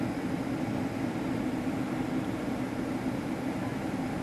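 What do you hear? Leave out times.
Steady cabin noise inside a Boeing 767-300 airliner on approach: the jet engines and rushing air give an even drone with a low hum, unchanging throughout.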